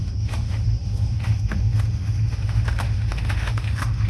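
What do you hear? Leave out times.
A cat's paws batting and scratching on a coir doormat.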